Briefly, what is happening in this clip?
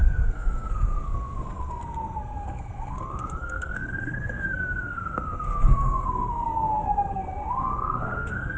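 Emergency vehicle siren wailing over and over: each cycle sweeps up quickly.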